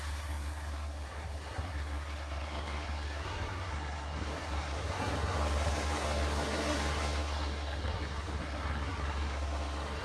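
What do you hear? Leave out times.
MBTA commuter rail train passing close: diesel locomotive and bi-level coaches rolling by with wheels clicking over rail joints and a few brief thin wheel squeals.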